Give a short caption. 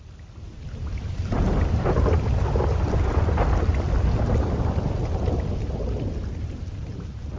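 Thunderstorm.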